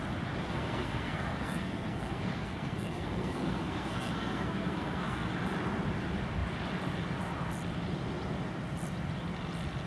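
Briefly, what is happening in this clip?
Freight train of covered grain hopper wagons, hauled by a MÁV M41 diesel locomotive, rolling away along the track: a steady low rumble.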